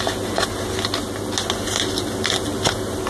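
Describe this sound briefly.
Hands unpacking a screen protector kit: crinkling packaging, dust-removal stickers peeled off their backing, and small clicks and taps as pieces are handled and set on the table. These come as scattered short sounds over a faint steady hum.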